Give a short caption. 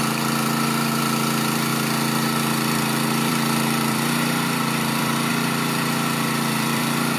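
Small combustion engine of an aluminium overhead-line trolley's hydraulic drive, running steadily at idle.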